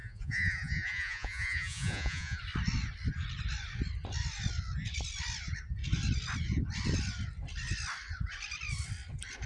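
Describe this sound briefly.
A flock of gulls calling continuously, many harsh overlapping cries at once, with wind gusting on the microphone.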